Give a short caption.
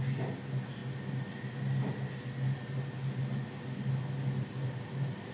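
Steady low electrical hum of a running appliance such as an air conditioner, with a few faint clicks of a small knife cutting vegetables held in the hand.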